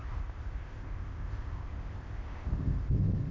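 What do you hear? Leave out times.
Wind buffeting the camera microphone.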